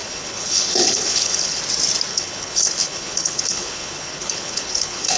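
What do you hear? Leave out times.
A metal bowl clinking and scraping against a pressure cooker as soaked urad dal is tipped in.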